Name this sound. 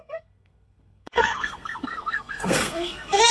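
baby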